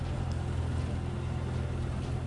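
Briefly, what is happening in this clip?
Cabin noise of a Cessna light aircraft: the piston engine and propeller give a steady low drone, mixed with rushing air, during the landing.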